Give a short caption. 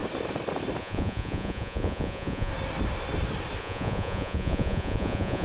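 Boeing 787-9 airliner's GEnx-1B turbofans at take-off power.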